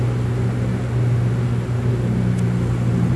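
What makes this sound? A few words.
hum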